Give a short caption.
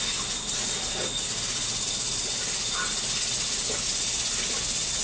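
Lawn sprinkler spraying a steady hissing jet of water, with a few small splashes and clicks as a dog bites at the spray.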